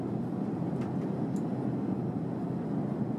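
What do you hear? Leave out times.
Steady cabin noise of an Airbus A380-800 cruising at altitude: an even, low rumble of airflow and engines that holds at one level throughout.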